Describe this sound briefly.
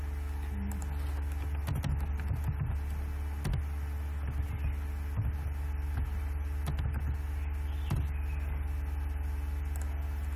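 Steady low electrical hum.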